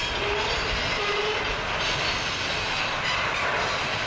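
Freight cars rolling along the track, a steady clatter of steel wheels on rail as the tail end of the train passes.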